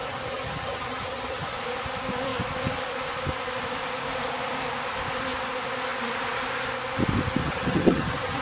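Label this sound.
honeybees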